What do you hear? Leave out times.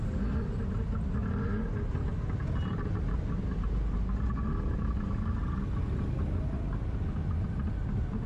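Dense, slow-moving road traffic: vehicle engines rumbling close by in a jam, with horns honking.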